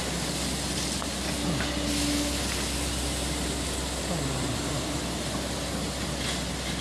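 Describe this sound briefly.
Tracked hydraulic excavator's engine running with a low steady hum and a few falling whines, under a steady hiss.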